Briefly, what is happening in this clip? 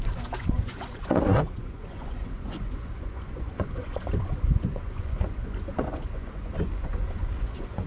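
Small boat on the sea: water lapping against the hull with wind rumbling on the microphone, and scattered knocks and clicks.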